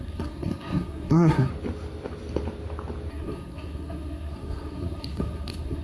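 Close-up chewing of a bite of chocolate-coated, nut-topped ice cream cone, heard as faint scattered mouth clicks. About one and a half seconds in comes a loud hummed "mm-hmm".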